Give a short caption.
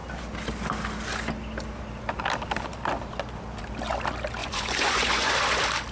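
Water poured from a plastic scoop into a stainless steel basin, splashing onto the pork in it.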